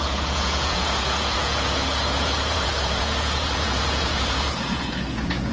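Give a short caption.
2008 Caterpillar C7 ACERT inline-six turbo diesel running steadily on an engine test stand.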